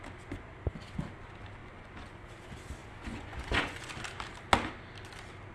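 A cardboard sneaker box being handled and opened: scattered rustling and tapping, with a sharp click or knock about three-quarters of the way through as the lid comes away.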